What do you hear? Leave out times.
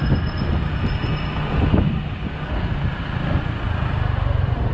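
Motorcycle engine running at low road speed, with steady road and wind noise.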